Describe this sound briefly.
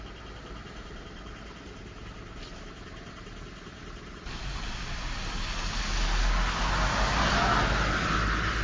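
Street traffic going by with a steady rumble.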